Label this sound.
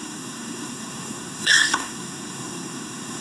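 squeaky toy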